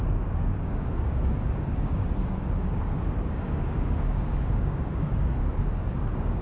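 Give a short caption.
Steady city street noise in the rain: traffic and the hiss of rain and wet road over a constant deep rumble, with no single event standing out.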